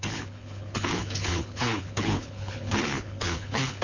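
Human beatboxing: a rhythmic run of mouth-made percussive clicks and hisses, about three beats a second, with short falling vocal sweeps between them.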